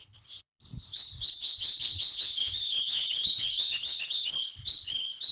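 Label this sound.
songbird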